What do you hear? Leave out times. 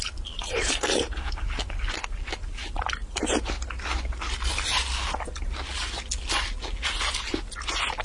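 Close-up biting and chewing of crisp, juicy watermelon flesh: wet crunching mouthfuls at irregular intervals. A metal spoon scoops and scrapes into the half melon between bites.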